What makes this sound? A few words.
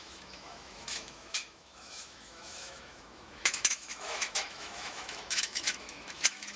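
drill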